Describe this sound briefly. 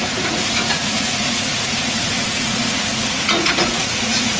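Pork strips, vegetables and lo mein noodles sizzling in a hot wok while a spatula and tongs stir and toss them, with scattered scrapes and clicks of the utensils on the pan.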